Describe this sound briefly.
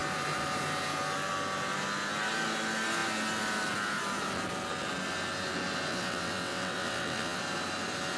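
Vintage two-stroke snowmobile engines running steadily at speed.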